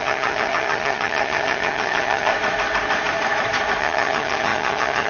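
Model Huxtable Stirling hot air engine running steadily on its gas burner, its brass piston and ball-bearing crankshaft turning the cast iron flywheel: a quiet, fast, even mechanical ticking with no change in speed.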